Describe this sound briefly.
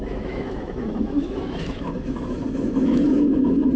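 Traxxas TRX-4 RC rock crawler's electric motor and geared drivetrain whining as it crawls over rocks, with a few sharp clicks of tyres and chassis on stone.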